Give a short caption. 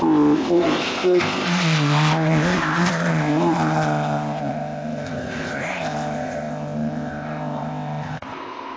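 Rally cars, Volvo saloons among them, running flat out one after another on a gravel special stage. Each engine revs up and drops through gear changes as the car approaches and passes, with gravel spraying from the tyres.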